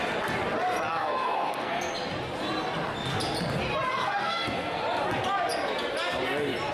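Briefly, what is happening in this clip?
Spectators' voices talking and calling out in a gymnasium during a basketball game, with a basketball bouncing on the hardwood court as play runs up and down the floor.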